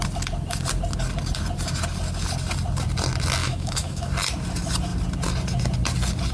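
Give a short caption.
Origami paper being folded and creased by hand.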